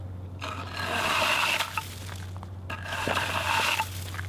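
Homemade wooden pickaxe scraping and chipping ice chunks across an asphalt driveway: two scraping strokes, each about a second long.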